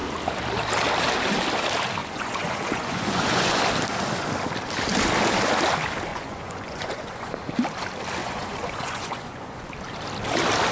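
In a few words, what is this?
waves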